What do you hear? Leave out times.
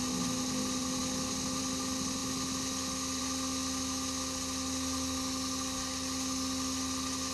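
CNC-converted mini mill contour-milling quarter-inch steel plate under flood coolant: a steady motor whine over a hiss of cutting and coolant.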